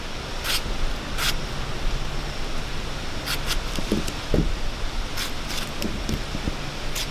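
A small knife cutting a tomato held in the hand, making short crisp clicks as the blade cuts through, with a few soft thuds as pieces drop into a clay bowl. A loud, steady rushing noise runs underneath.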